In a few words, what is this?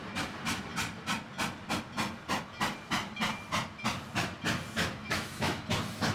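steam locomotive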